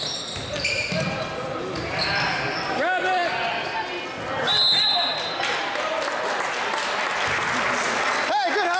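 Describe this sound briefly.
Basketball game sounds on a hardwood court: the ball bouncing, sneakers squeaking, and shouts from players and crowd, echoing in the gym.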